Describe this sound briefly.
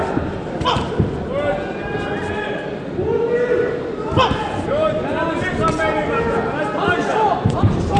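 Kicks and punches landing in a kickboxing fight: scattered sharp thuds at irregular intervals. Under them, shouting voices from the arena run on throughout.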